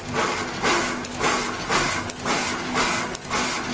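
Pneumatic SMT pick-and-place machine running at full speed: rhythmic puffs of air hiss about two or three times a second as the head picks and places parts, with a few sharp clicks and a steady low hum underneath.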